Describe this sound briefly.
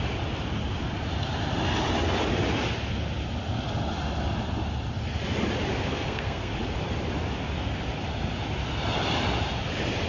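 Small waves breaking and washing up the sand at the water's edge.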